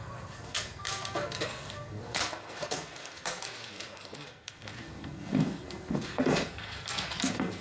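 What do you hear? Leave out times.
Xiangqi pieces clacking as they are set down, picked up and captured on a wooden board: about ten sharp, irregularly spaced clicks and knocks.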